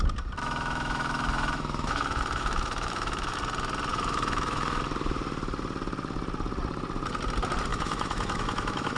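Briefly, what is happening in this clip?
Kubota ZT140 single-cylinder diesel engine of a two-wheel walking tractor running steadily with an even, knocking beat, working under load as it pulls a trailer through deep rice-field mud.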